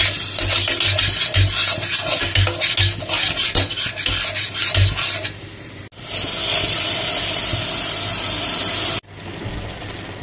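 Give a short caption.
Metal spoon stirring flour in sizzling fat in a stainless steel pot, making a roux.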